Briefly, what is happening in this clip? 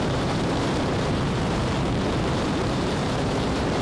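Radio-controlled P-51 Mustang model in flight, heard from a camera mounted on the plane: its motor and propeller running continuously under heavy wind rush, the engine note drifting slowly up and down in pitch as it manoeuvres.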